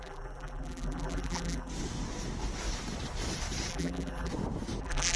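Wind buffeting a camera microphone during a snowboard descent, a steady low rumble, mixed with the hiss of the snowboard sliding over packed snow. The hiss swells louder near the end as the board carves a turn and throws up snow.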